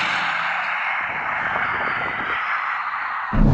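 Edited transition whoosh: a steady band of hiss-like noise with no engine note in it, fading a little and cutting off suddenly near the end.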